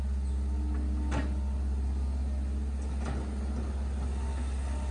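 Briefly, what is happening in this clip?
Hitachi EX120 hydraulic excavator working: its diesel engine runs steadily, with a whine that comes and goes as the boom and bucket move, and a few short knocks as the bucket digs, lifts and dumps soil.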